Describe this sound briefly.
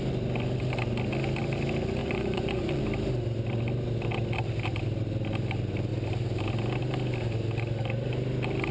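ATV engine running as the machine is ridden over a bumpy dirt trail, its pitch rising and falling with the throttle, with a constant rattle from the bumps.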